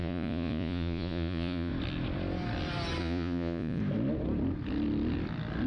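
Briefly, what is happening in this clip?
Dirt bike engine heard from on board while riding a motocross track, its pitch rising and falling as the throttle opens and closes.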